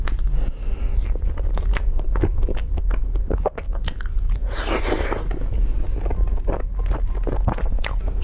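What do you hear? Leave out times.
Close-miked eating of soft cream cakes: biting and chewing with many small wet mouth clicks, picked up by a lapel microphone.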